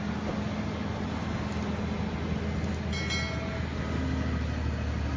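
Caterpillar mining haul truck's large diesel engine running steadily as the loaded truck drives, a deep low hum with broad mechanical noise. A short high-pitched tone sounds briefly about three seconds in.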